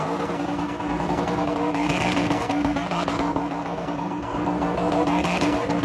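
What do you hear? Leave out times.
Audi R8 engine revving hard as the car slides and spins its tyres on a snowy lot.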